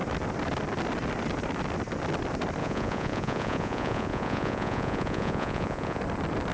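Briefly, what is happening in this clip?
Wind rushing over the microphone of a phone aboard a speeding motorboat, mixed with the churn of the boat's wake and the boat's running engine.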